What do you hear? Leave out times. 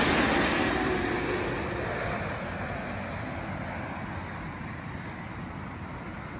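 Jet airliners on approach, heard in three back-to-back passes. First an Airbus A321neo's engine noise passing overhead with a falling whine.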